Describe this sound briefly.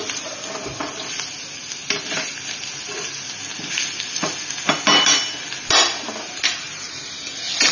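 A spoon stirring and scraping food in a small black wok over a gas flame, with a light sizzle of frying.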